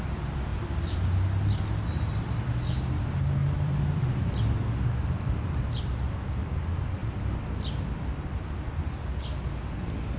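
Low, steady rumble of road traffic, with an engine note that rises and then falls about three and a half seconds in as a vehicle goes by. A bird repeats a short, high, falling chirp roughly every second and a half.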